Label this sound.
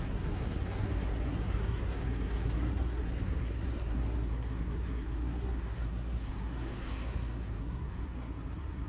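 diesel engine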